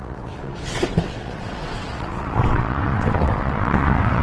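A road vehicle passing: a steady rushing rumble that swells about two and a half seconds in and holds. There is a single sharp click about a second in.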